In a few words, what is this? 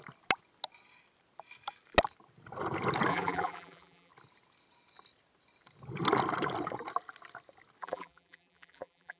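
water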